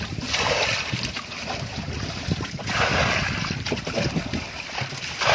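Small engine of an outrigger fishing boat running steadily with a low rumble, with three louder rushes of hiss from wind and water over the open boat.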